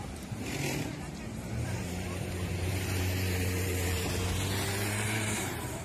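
A motor vehicle engine running steadily nearby, heard as a low, even hum that comes in about two seconds in and fades shortly before the end, over a street background of voices.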